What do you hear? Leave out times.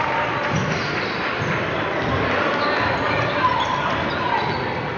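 Live court sound of a basketball game in a gym: the ball bouncing on the hardwood, short high sneaker squeaks, and spectators' and players' voices and shouts running underneath.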